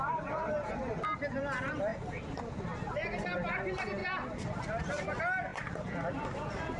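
A crowd of players and spectators talking and shouting over one another, with several sharp knocks in the second half.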